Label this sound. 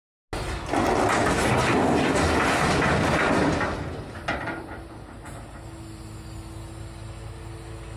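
grab crane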